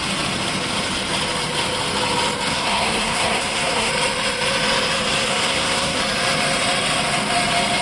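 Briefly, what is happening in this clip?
Large vertical bandsaw running and ripping lengthwise through an old pine beam: a steady, loud, hissing cut with the machine's hum underneath.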